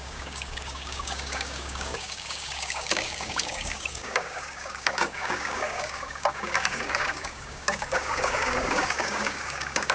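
Milk splashing and trickling as crushed chocolate biscuits are put into it, with many scattered sharp clicks and taps that grow busier from about three and a half seconds in.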